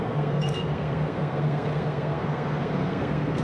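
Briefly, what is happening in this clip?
Diesel road-switcher locomotive's engine running with a steady low drone as it moves slowly down the track, with scattered sharp clicks and knocks.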